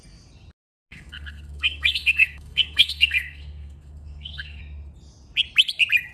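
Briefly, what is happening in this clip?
Red-whiskered bulbul singing.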